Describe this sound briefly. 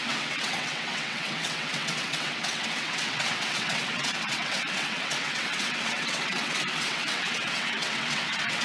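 Model freight train hauled by a Roco HLD 59 diesel locomotive rolling along the layout's track: a dense, even rattle of small wheels clicking over the rails.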